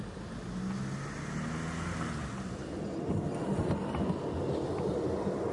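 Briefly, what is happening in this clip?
DVB low-floor articulated tram passing close.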